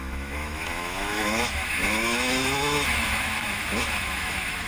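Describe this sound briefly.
Yamaha YZ250 two-stroke dirt bike engine running under the rider along a trail, with wind and road noise on the microphone.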